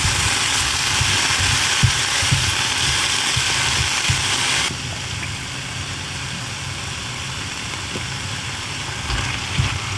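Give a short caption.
Vegetables and tofu sizzling steadily in hot oil in a saucepan, later with mushrooms added.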